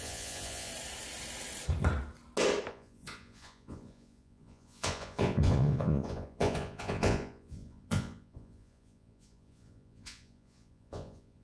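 Kitchen handling sounds while tea is being prepared: a string of knocks and clatters, as of cups, lids or containers being picked up and set down. A steady hiss runs at the start and comes back faintly near the end.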